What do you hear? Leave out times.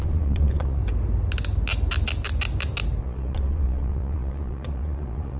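Pliers working the stuck fuel filter loose from a motorcycle's plastic fuel pump assembly: scattered plastic clicks and creaks.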